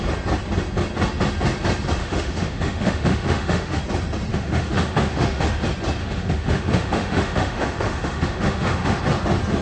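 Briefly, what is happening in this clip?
CN freight train's mixed tank cars, boxcars and hoppers rolling past, their steel wheels clicking steadily over the rail joints in a continuous rumble.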